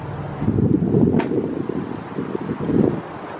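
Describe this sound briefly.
Car doors shutting with a few sharp thuds as a Toyota Prius is boarded and pulls away quietly, with gusts of wind buffeting the microphone.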